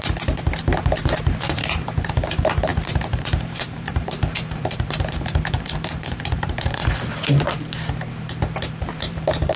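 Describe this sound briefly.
Teeth of a plastic comb stabbed again and again into a sheet of polystyrene foam board, stamping a rough plaster-like texture: irregular quick clicks and taps, sometimes in rapid runs.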